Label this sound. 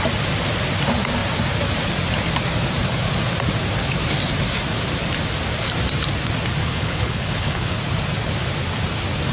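ambience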